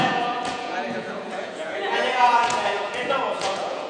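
Several voices talking and calling in an echoing sports hall, with a few short knocks of balls hitting the floor.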